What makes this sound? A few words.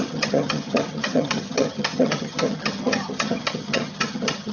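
stationary engine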